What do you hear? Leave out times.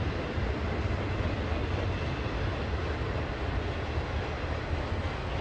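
Double-stack intermodal freight train's well cars rolling past at steady speed, a continuous low rumble with wheels clicking over the rail joints.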